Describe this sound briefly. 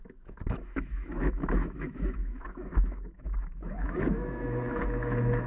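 Surfboard jet drive (WaveJet) whining steadily over rushing water as the board rides a wave.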